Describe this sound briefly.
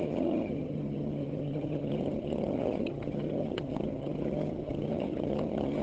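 Dirt bike engine being ridden hard, its pitch rising and falling again and again as the throttle is worked, with clatter from the bike over rough ground.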